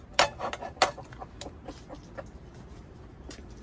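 A few light clinks and knocks as a turbo broiler's glass bowl with its metal rim is set down on the plastic base unit, the sharpest about a second in, with one more later on.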